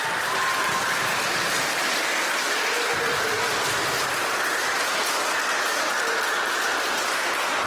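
Audience applauding steadily in a large hall, dying away at the very end.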